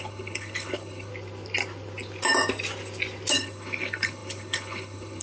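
Steak knife and fork scraping and clinking against a ceramic plate while cutting soft food, with faint small clicks and two louder clatters about two and three seconds in. A steady low hum runs underneath.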